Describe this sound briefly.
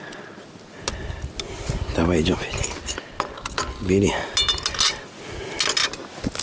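Tableware clinking: a metal serving spoon knocking in a large steel pan, and china plates and coffee cups set down and touching. The sounds are scattered short clinks and knocks.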